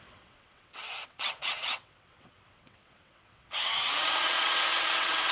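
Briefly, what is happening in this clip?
Cordless drill.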